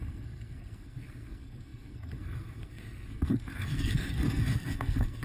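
Water lapping against a plastic kayak hull under a low wind rumble. About three and a half seconds in, a run of sharp knocks and splashy noise begins.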